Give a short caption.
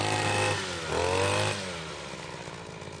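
Grass trimmer cutting grass.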